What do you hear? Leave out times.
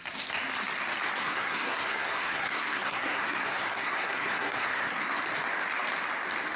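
Audience applauding.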